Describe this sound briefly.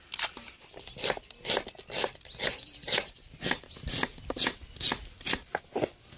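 Large kitchen knife slicing onion and tomatoes on a wooden chopping board.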